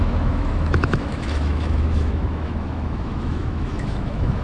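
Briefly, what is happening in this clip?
Steady low rumble of street traffic and wind on the microphone of a camera carried on a moving bicycle.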